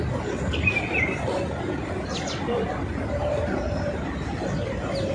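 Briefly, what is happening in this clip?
Feral pigeons and doves cooing on and off in low repeated calls.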